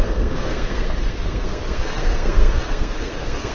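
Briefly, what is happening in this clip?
Wind buffeting the microphone over the steady wash of waves breaking on the jetty's rocks.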